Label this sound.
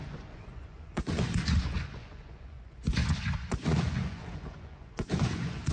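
fireworks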